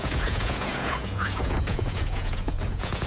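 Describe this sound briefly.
Automatic gunfire from a film soundtrack.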